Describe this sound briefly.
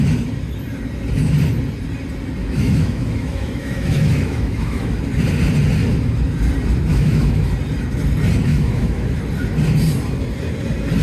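Double-stack intermodal freight train rolling past at close range.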